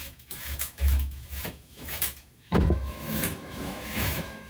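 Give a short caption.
Handling noises.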